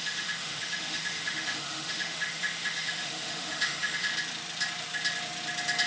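Turbocharged Toyota 2JZ straight-six idling cold just after a rebuild, with short clicking noises repeating over the engine note. The idle is not yet good, and a melted wastegate vacuum line is leaking.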